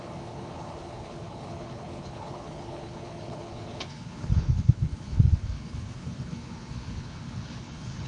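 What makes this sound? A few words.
machine hum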